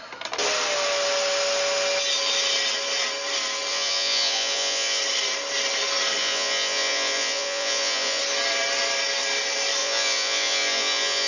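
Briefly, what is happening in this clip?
Benchtop table saw running at a steady pitch, its blade ripping thin wooden strips.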